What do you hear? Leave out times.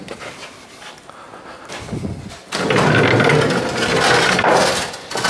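A few sharp metallic clicks from a torque wrench tightening the wheel's lug nuts.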